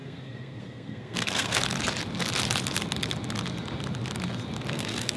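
Plastic instant-noodle packet crinkling as it is handled, starting abruptly about a second in and continuing as a dense crackle over a low steady store hum.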